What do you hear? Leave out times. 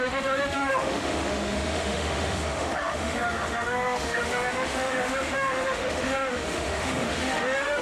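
Autocross race cars' engines running and revving on the dirt circuit, with a steady low hum under them and a voice talking over it.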